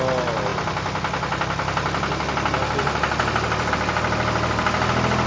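Tractor engine sound running steadily with a rapid knock, starting abruptly at full level.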